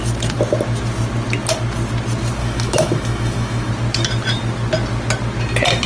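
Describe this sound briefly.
Plastic syringe squirting liquid dye into a glass mason jar, with a few light clicks of plastic against glass. A steady low hum runs underneath.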